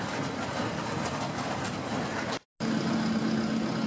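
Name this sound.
machinery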